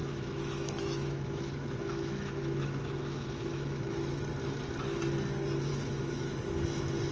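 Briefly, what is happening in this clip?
Ship's deck crane running steadily as it hoists the embarkation ladder on its hook.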